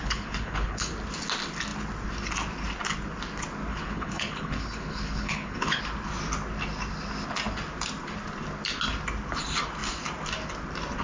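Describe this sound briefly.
Close-miked chewing and biting of fried chicken samosa.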